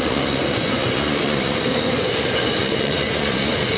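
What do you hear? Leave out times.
Container freight train's wagons rolling past in a steady, unbroken rumble of steel wheels on rail, with faint high wheel-squeal tones over it.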